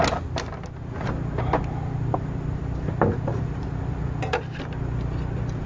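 A few short, scattered scrapes and clicks from hands working at a window pane, over a low steady hum.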